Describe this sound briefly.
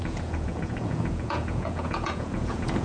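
Nut driver working a burner's spline nut: a few short, sharp metallic clicks and taps.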